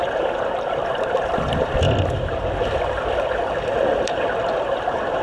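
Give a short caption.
Swimmers' churning water heard underwater in a pool: a steady muffled rush and bubbling.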